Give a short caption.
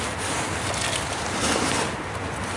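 Wind noise on clip-on microphones, with some rustling and handling noise.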